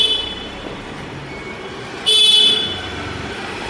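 Two short horn toots: the first fades out just after the start, the second comes about two and a half seconds in, over faint steady background noise.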